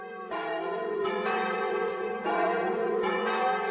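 Church bells ringing faintly, a new strike about once a second, each ringing on under the next.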